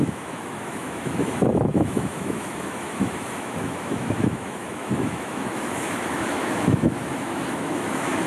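Wind buffeting the microphone in irregular gusts over the steady wash of rough sea and surf. The gusts are strongest about two seconds in and again around seven seconds.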